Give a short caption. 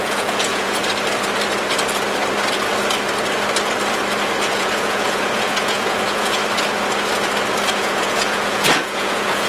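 Compact track loader's engine running steadily while the hydraulically driven Danuser Mega Mixer auger churns a batch of concrete in the bucket, gravel grinding and scraping against the steel.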